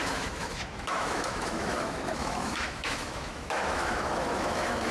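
Skateboard being ridden: several sharp clacks of the wooden board popping and landing, with the wheels rolling over paving between them.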